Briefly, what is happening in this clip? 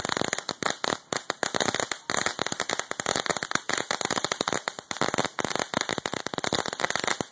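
Ground firework burning and throwing sparks, with dense rapid crackling.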